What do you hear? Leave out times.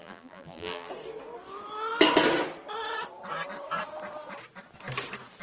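Domestic hens clucking and calling.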